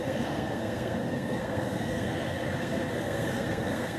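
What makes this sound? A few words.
propane burner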